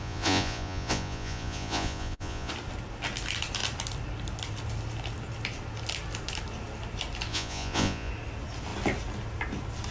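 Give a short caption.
Foam (shaving-cream) slime being kneaded, stretched and pressed by hand on a tabletop: scattered soft clicks and crackles.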